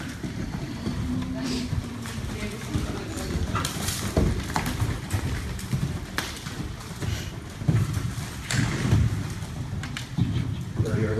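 Hoofbeats of a horse cantering on sand arena footing, an uneven series of dull thuds with a few sharper knocks.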